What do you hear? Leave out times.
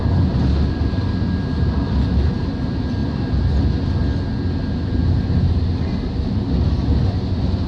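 Alstom Citadis Spirit light rail train running between stations: a steady low rumble of wheels on rail, with a faint steady whine above it.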